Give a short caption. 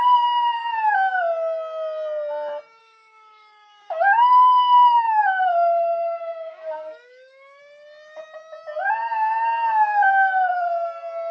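Schnauzer howling along with a fire siren.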